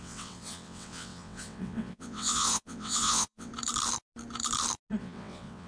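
Several people crunching and chewing Lay's potato chips. The crunching is faint at first, then comes as four loud bursts from about two seconds in, each cut off sharply.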